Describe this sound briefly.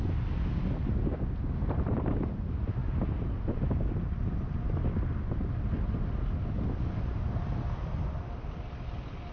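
Car driving at low speed, its engine and tyre rumble overlaid by heavy wind buffeting on the microphone.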